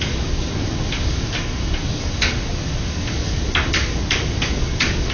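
Writing on a board while drawing a diagram: irregular short, sharp ticks, roughly one or two a second, over a steady low hum.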